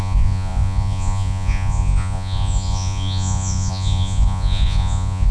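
Birds chirping with short, high calls, busiest in the middle, over a loud steady low rumble.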